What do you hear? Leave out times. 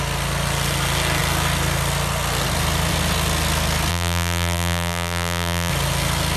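Vermeer stump grinder running steadily under load as its cutter wheel grinds into a stump.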